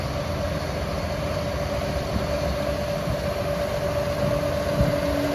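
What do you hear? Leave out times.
Liebherr PR 746 crawler dozer's diesel engine running under load as the blade pushes soil, with a steady whine over the engine. It gets louder as the machine comes closer.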